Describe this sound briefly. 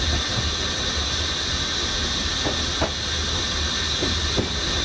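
Passenger train running along the track: a steady rumble of wheels on rail under a constant high hiss, with a few faint knocks.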